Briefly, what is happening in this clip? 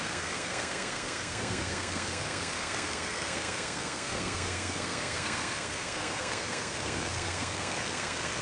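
Fountain water splashing and falling in a steady, even rush.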